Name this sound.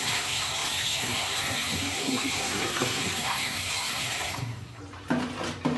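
water tap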